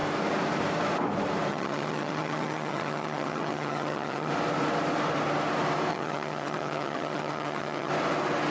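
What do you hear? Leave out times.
Pearson hydraulic guillotine's hydraulic power pack running with a steady machine hum.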